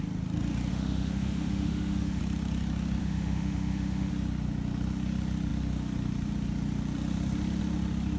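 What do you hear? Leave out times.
Wooden river longboat's engine running steadily under way.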